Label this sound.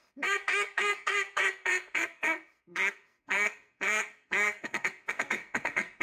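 duck call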